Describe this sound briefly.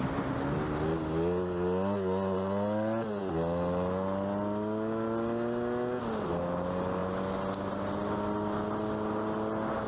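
Honda FourTrax ATV's single-cylinder four-stroke engine running under way.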